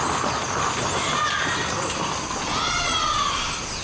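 A horse neighing twice: a short call about a second in, then a longer one that rises and falls near the three-second mark.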